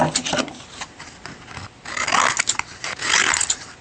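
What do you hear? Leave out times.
Kitchen scissors cutting through Kevlar cloth.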